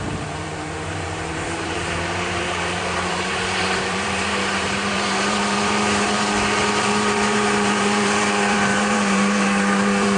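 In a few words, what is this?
outboard motor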